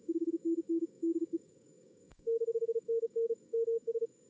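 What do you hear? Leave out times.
Simulated CW contest audio: fast Morse code, keyed at around 40 words per minute, in short bursts of exchanges from two radios. Most runs are at a higher pitch and a few at a lower one, over a narrow filtered hiss of band noise. A few faint clicks sound in between.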